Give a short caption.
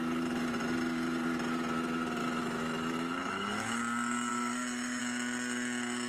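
R/C Cessna 182 model airplane's small fuel engine running.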